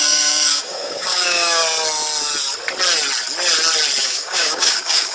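Powertec bench grinder spinning a cloth buffing wheel with a Honda CD-70 front brake hub pressed against it for polishing. The motor's whine sinks in pitch as the work loads it, over a steady rubbing hiss, and in the second half the contact turns uneven with rapid scuffing.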